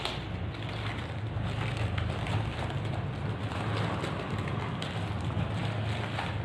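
Plastic courier bag being torn open and crumpled by hand, a louder tear right at the start, then continuous crinkling and rustling of plastic as a cardboard box is worked out of it.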